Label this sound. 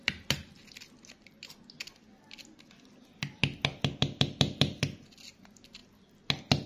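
stick scraping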